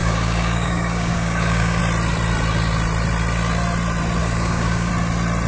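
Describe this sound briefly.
Tractor diesel engines pulling hard under heavy load, hauling a loaded sand trolley through soft sand with the front wheels lifting. First a Sonalika DI 745 III.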